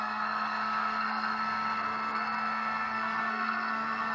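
Electric heat gun running steadily: a constant fan-motor whine over rushing air, used to shrink heat-shrink tubing on a crimped wire connection.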